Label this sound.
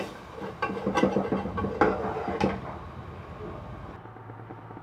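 spoon in pot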